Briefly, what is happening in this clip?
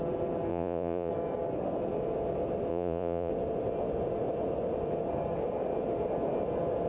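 Steady whir of a camera drone's electric motors and propellers, several steady tones over a broad rushing noise.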